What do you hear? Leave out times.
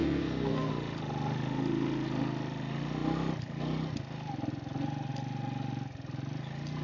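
Suzuki GS150 motorcycle's single-cylinder engine running with a fast idle pulse.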